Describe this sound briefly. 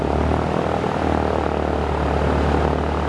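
Piston engines of small single-engine Cessna propeller airplanes running, a steady low drone.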